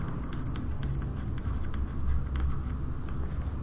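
Stylus writing by hand on a tablet screen: a run of small scratches and ticks as a word is written.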